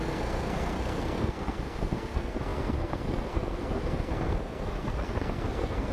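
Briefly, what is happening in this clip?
Rental go-kart running flat out around a track, its engine pitch wavering up and down through the corners under a steady heavy rumble.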